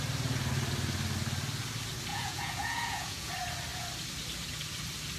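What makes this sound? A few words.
rooster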